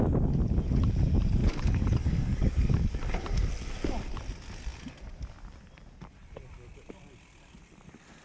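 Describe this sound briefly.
Riding noise from a mountain bike going fast down a dirt trail: wind buffeting the camera microphone, tyres rumbling on dirt, and repeated knocks and rattles from the bike over bumps.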